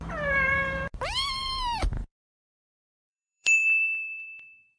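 A cat meowing twice, the first meow falling in pitch and the second rising then falling. After a short silence a single bright ding rings out and fades over about a second.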